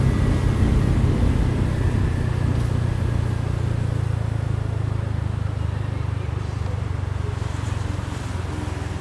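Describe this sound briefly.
Motorcycle taxi engine running with road and wind rush, settling into a steady low hum and getting gradually quieter.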